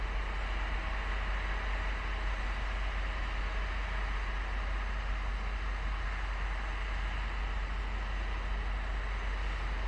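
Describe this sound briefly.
Steady low rumble and hiss of vehicle noise.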